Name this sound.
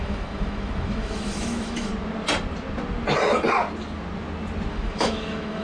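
cough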